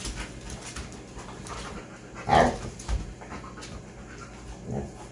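A dog panting and sniffing as it searches for a scent, in quick short breaths, with one brief, louder sound a little before the middle.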